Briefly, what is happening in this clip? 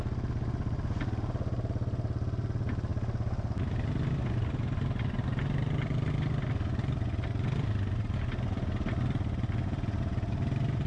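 ATV engine running steadily under way, its note shifting slightly in pitch.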